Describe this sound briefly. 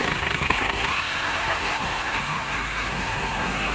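Reciprocating saw running steadily as its blade cuts through a rusty steel rod that passes through the wooden framing.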